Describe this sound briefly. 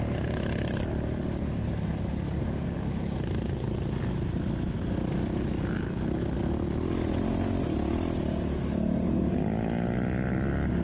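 Off-road dirt bike engine running close to the microphone as it rides the trail, the revs rising and falling.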